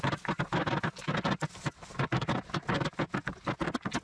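Field stones clacking and clattering against each other as they are picked from a rock pile by hand: a quick, irregular run of sharp knocks.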